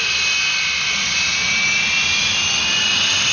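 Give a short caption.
Hawker Hunter jet taxiing, its jet engine running with a steady high whine over a rushing noise; the whine rises slowly in pitch.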